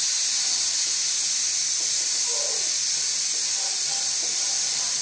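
Steady high hiss, the recording's own background noise, unchanged throughout.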